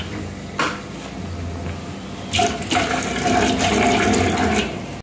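Water running for about two seconds in the second half, after a single sharp click about a second in.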